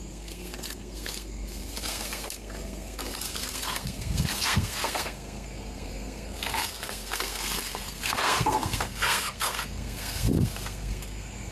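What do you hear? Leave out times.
Black plastic shade netting rustling and crackling in short bursts as it is pulled and rummaged through by hand.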